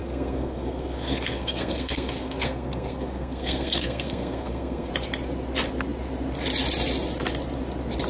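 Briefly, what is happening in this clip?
A lemon half squeezed by hand over a glass dish: wet squishing of the fruit, with juice dripping and splashing into the oil in the dish in irregular spurts. A steady low hum runs underneath.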